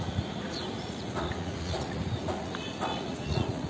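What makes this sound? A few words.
pigeon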